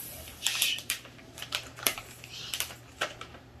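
Hard dried wasabi peas clicking irregularly as they are counted out and moved about on plates by hand, with a brief rustle of the plastic snack bag being handled.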